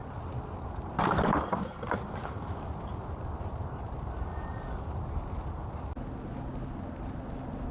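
Homemade wooden squirrel catapult firing: the arm swings up and slams against its stop with a quick rattle of loud wooden knocks about a second in, followed by a single lighter knock about half a second later.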